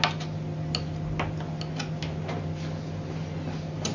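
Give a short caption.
Scattered small clicks and taps of a steel hand tool against the glass and timber rebate of a window sash being glazed.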